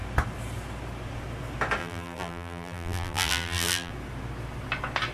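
Kitchen clatter: dishes and utensils knocking and clinking now and then, with a denser rattle about three and a half seconds in, over a steady low hum that stops near the end.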